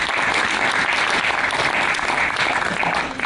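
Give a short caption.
Audience applauding steadily.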